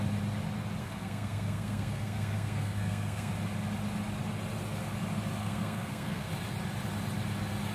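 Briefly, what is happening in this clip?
Kubota DC-70 Plus rice combine harvester working through standing rice.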